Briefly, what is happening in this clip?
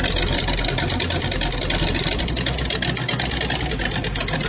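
Cars driving slowly past at low speed, their engines running with a continuous low rumble. Among them is an old-style hot rod coupe with an exposed engine. People talk in the background.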